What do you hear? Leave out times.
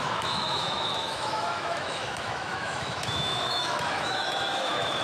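Busy echoing volleyball-hall ambience: many overlapping voices, with balls bouncing and being struck on the courts.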